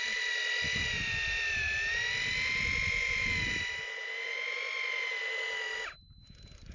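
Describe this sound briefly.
Electric fishing reel's motor whining steadily as it winds in line, its pitch wavering a little under load.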